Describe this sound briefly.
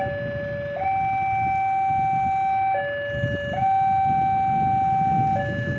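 Railway level-crossing warning alarm sounding a repeating two-tone signal.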